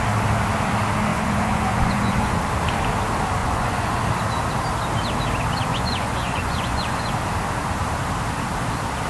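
Steady outdoor rush of wind and distant traffic, with a small bird giving a quick run of short, high chirps about halfway through.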